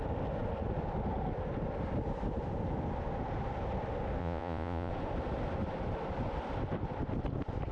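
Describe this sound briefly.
Wind buffeting the action camera's microphone over the steady roar of longboard wheels rolling on asphalt at downhill speed.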